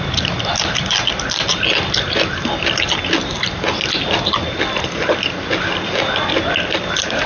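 A person chewing crisp raw green vegetable close to the microphone, with many short, sharp crunches and wet mouth clicks.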